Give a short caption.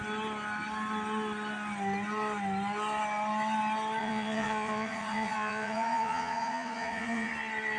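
Chainsaw running at full throttle, cutting through the trunk of a fallen tree.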